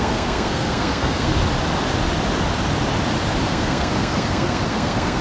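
Whitewater rapids of a large river rushing over and around boulders: a loud, steady rush of water.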